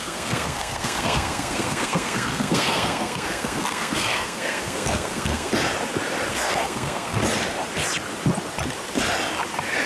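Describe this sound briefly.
Waterfall water rushing and spray spattering on and around the microphone: a steady loud wash of noise broken by irregular splashes.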